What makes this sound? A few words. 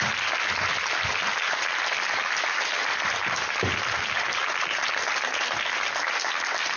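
applause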